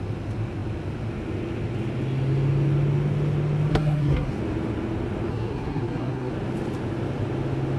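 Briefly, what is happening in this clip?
Audi S8 engine heard from inside the cabin while driving, with tyre and road noise.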